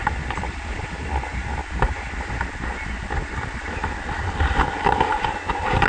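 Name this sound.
wind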